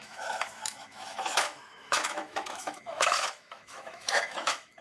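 Handling noise from a National EZ3511 cordless metal-cutting circular saw: a handful of irregular sharp metallic clicks and clatters as the saw and its blade guard are turned and shifted in the hands.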